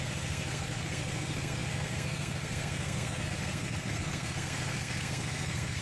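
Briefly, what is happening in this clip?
Vertical band sawmill running steadily, its band blade cutting lengthwise through a log, over the even drone of the motor that drives it.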